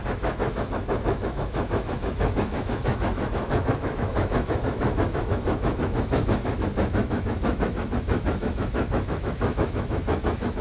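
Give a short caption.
Steam locomotive working.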